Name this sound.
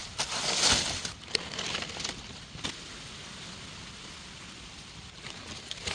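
dry leaves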